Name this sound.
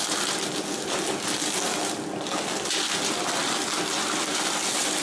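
plastic bag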